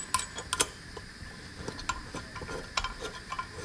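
Light metallic clicks and clinks as a metal hex nut is set over the threaded top of a single-stage gas pressure regulator and spun on by hand, with a few sharper clinks in the first second and lighter ticks after.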